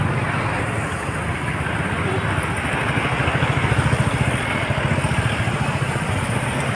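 Street traffic noise with a motor vehicle engine running steadily close by. It starts abruptly just after a brief dropout.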